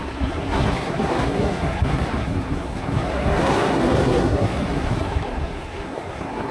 Soundscapes > Nature
Ocean Waves Crashing Again Rocks
This recording is waves crashing against rocks. There is a little wind noise but can be clipped to remove
coast, ocean, ocean-noise, seaside, surf, waves, waves-breaking, waves-crashing-against-rocks